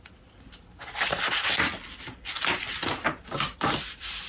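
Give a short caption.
Paper pages of a Little Golden Book picture book being rustled and flipped by hand: irregular rubbing and page noise with small clicks.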